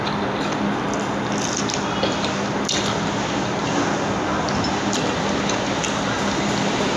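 Fingers mixing soft rice into runny dal on a plate, a faint wet squishing with a few light clicks and one sharper click about two and a half seconds in.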